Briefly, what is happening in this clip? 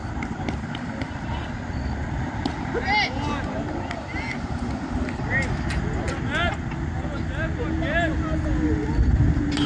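Youth baseball game ambience: scattered voices of players and spectators calling out, over a low steady rumble, with a few sharp knocks.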